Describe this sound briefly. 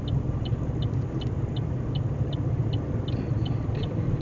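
Cabin noise of a high-mileage car driving at speed: a steady, loud engine and road rumble.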